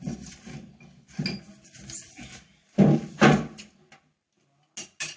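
Things being moved around in a low kitchen cabinet under the counter: irregular clattering knocks of containers and packets, with two louder knocks about three seconds in.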